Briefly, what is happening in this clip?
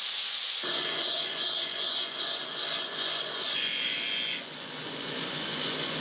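A high-speed steel tool bit is being ground to shape.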